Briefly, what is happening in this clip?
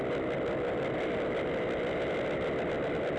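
Small two-stroke engines of gas Go-Ped stand-up scooters idling close by, loud and steady with no revving or breaks.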